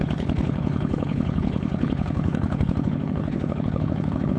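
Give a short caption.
Single-cylinder diesel engine of a Kubota RT155 two-wheel walking tractor chugging steadily under load as it pulls a disc plough through flooded paddy mud.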